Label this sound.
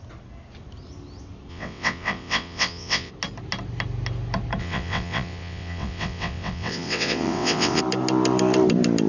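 hand tool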